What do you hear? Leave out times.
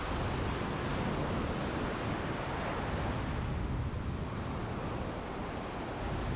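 Ocean surf washing and breaking in the shallows, a steady loud rush with wind buffeting the microphone.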